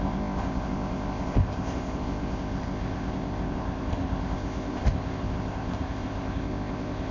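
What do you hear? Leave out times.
A vehicle's engine running, heard from inside the cab.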